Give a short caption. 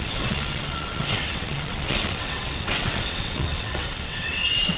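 Railway coaches rolling away over pointwork and rail joints: a low rumble with irregular wheel clicks and brief high-pitched wheel squeals.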